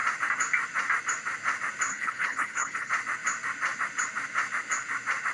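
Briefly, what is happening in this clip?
DCC sound decoder in a Bachmann GWR 94XX pannier tank model, playing a steam locomotive's chuffing through its small onboard speaker: rapid, even exhaust beats with hiss, and a faint regular tick beneath them.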